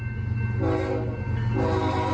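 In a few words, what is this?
freight train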